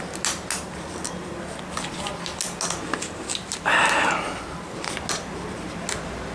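Irregular small metal clicks and scrapes as a thin flat screwdriver tip picks at a wire retaining clip seated inside the top of a scooter's front fork tube.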